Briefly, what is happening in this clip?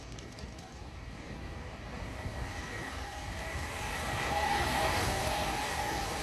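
JR Freight EF210 electric locomotive and its long container freight train passing through without stopping.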